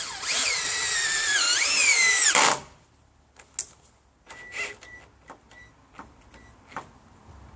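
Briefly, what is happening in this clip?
Cordless drill running into wooden roof battens in bursts.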